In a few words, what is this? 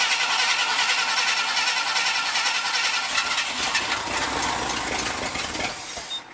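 truck engine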